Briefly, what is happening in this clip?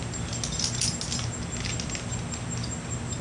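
Scattered clicks and light rattles of metal SRT climbing hardware (ascenders and carabiners) being handled on a loaded rope during a changeover.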